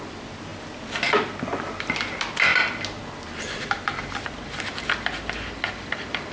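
Handling noise: irregular clicks and light knocks as a small plastic handheld device is turned over in the hands. The loudest cluster of clicks comes a little before the middle, with scattered lighter ticks after it.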